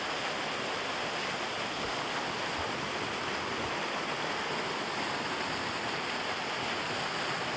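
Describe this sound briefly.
A small waterfall and fast creek tumbling over rocks: a steady, even rush of water.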